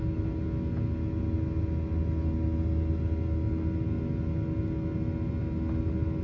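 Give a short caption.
Boeing 737-900ER's CFM56-7B26 turbofan engines at climb thrust, heard inside the cabin over the wing: a steady loud drone with a deep rumble and several steady tones on top.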